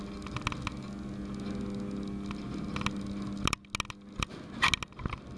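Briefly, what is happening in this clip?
Conveyor and machinery noise of an electron beam irradiator, picked up from inside a lead-shielded camera box riding through it: a steady hum with a low tone, broken by clicks and knocks.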